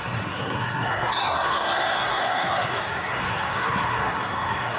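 Busy volleyball gym with several courts: volleyballs thud and bounce over a din of players' and spectators' voices. A referee's whistle sounds about a second in and holds for about a second and a half.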